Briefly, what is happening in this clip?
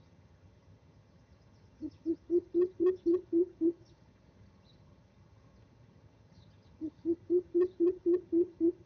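Greater coucal calling: four runs of deep, evenly spaced hoots, each of six to nine notes that start softer and build in volume.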